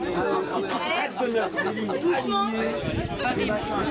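Chatter of a group of people: several voices talking over one another.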